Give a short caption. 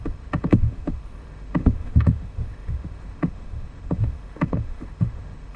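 Computer mouse clicking at irregular intervals, a dozen or so sharp clicks, over a low background rumble.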